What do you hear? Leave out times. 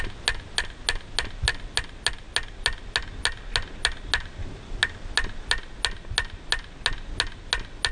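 Hammer tapping a fastener into the oak trunk to hold the copper lightning-protection cable.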